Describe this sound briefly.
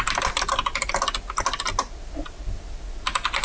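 Typing on a computer keyboard: rapid key clicks in runs, with brief pauses between words and phrases.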